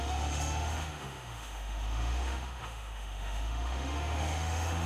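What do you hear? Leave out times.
Caterpillar D6R XL bulldozer's diesel engine working as the machine clears brush, its pitch rising and falling several times as it revs up and down.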